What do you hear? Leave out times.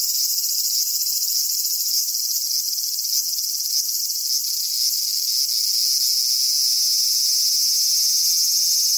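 Cicadas buzzing steadily in a high-pitched chorus.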